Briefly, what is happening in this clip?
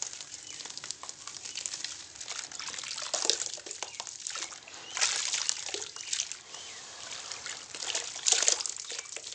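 Hands squeezing and crumbling soaked cement and baking soda chunks in a basin of water, which sloshes, splashes and dribbles back as the pieces break up and the hands swish through it. The splashes and crackles come in an uneven run, with no steady rhythm.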